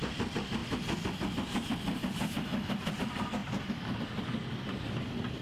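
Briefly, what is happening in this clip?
Southern Railway Q class 0-6-0 steam locomotive 30541 working hard as it passes, with a rapid, even exhaust beat.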